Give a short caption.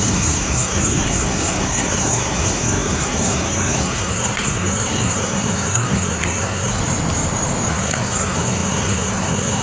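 Steady chorus of night insects such as crickets, a high, even, finely pulsing trill, over a low hiss, with a few faint sharp clicks.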